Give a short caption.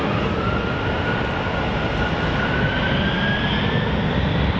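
McDonnell Douglas MD-11 trijet's engines running as it taxis onto the runway.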